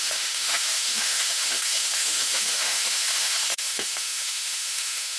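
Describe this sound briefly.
Pieces of eel sizzling as they fry in a steel wok, stirred and turned with a metal spatula that scrapes and knocks against the pan. The frying breaks off abruptly and picks up again a few times.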